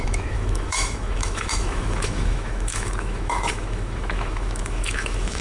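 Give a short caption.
Close-miked chewing and wet mouth sounds of a person eating rice and curry by hand, with scattered sharp clicks.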